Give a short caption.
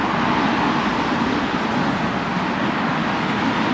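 Steady road traffic noise from a nearby street, swelling gently now and then as vehicles pass.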